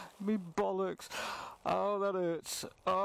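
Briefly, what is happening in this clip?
Hard braking on an e-bike.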